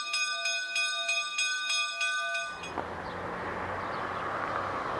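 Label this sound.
church bell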